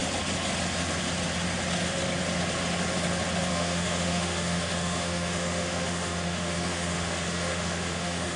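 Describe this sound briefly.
Kubota DC-105X rice combine harvester running under load as it harvests rice, its diesel engine giving a steady low drone that slowly fades as the machine moves away.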